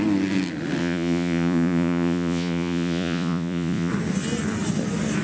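Several MX2 motocross motorcycle engines running hard as riders race past close by, the pitch of each engine rising and falling as the throttle is opened and closed.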